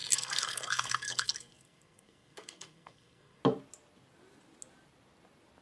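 Water poured from a plastic measuring jug splashing into a shallow reptile water dish, stopping about one and a half seconds in. A few faint clicks follow, then one sharp knock a little after the middle.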